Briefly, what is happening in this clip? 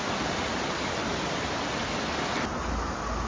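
Loud, steady rush of floodwater pouring down a street in heavy rain.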